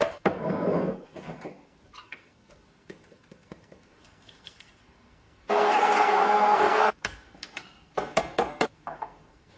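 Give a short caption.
Frozen blueberries rattling into a plastic immersion-blender beaker.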